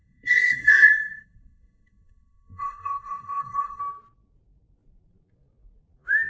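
A person whistling three short phrases: a two-note whistle about half a second in, then a run of about six quick repeated notes, then near the end a whistle that rises and then falls.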